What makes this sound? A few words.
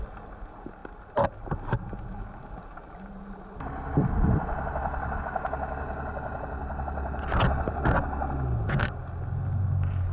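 boat motor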